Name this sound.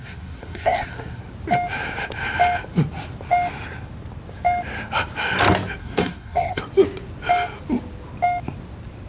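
patient monitor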